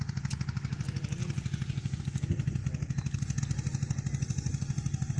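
A small engine running steadily, with a fast, even low thudding that does not change.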